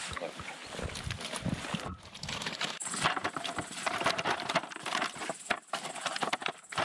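Water draining and dripping from a keepnet lifted out of the river. Then the catch of small bream and roach is tipped from the net into a plastic bucket, and from about halfway through the fish flap and slap in a rapid clatter.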